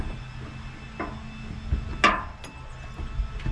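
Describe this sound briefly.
Hand crank turning over a 1947 Case VAC tractor's engine.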